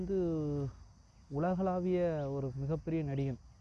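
A goat bleating three times in long, wavering calls, over a steady high-pitched insect chirr.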